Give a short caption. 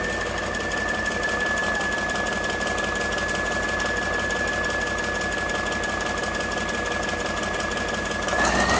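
Caterpillar D397 V12 diesel engine running, with a high whine over the engine note.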